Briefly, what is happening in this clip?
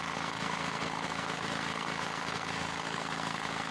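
Farm engine running at a steady speed, driving a portable grain auger while grain is loaded, with a steady rushing noise over the engine's hum.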